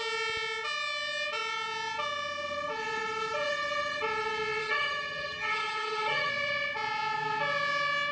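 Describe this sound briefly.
Fire engine's German two-tone siren (Martinshorn) alternating evenly between a high and a low note as a MAN TLF 4000 tank pumper drives off on an emergency run.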